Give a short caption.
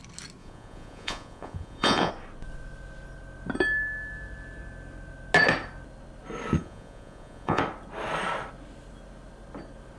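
Cookware handled on a countertop.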